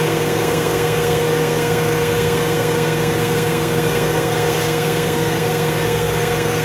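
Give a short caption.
Canister vacuum cleaner running steadily: a motor whine over rushing air as the hose nozzle sucks lint from a flat knitting machine's needle bed.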